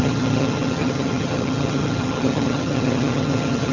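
Cirrus SR22's six-cylinder piston engine and propeller running at low power on the ground as the plane taxis: a steady, even drone.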